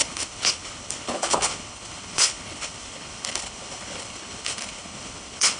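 Hand cutters snipping rubber edge trim: a few sharp, separate snaps, the loudest about two and a half seconds in, with light rustling of the trim between them.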